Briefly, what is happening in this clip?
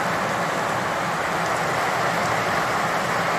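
A steady, even hiss with no tone or rhythm.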